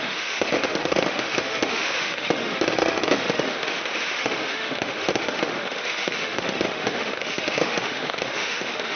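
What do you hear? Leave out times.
A dense, unbroken barrage of aerial fireworks: rapid crackling and popping bursts overlapping one another without a pause.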